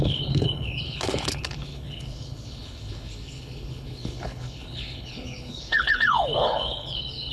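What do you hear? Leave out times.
Small birds chirping over and over. Against it are scraping and scattered sharp knocks from a block of bar soap, used as a pellet target, being cut and pried open with a pocketknife.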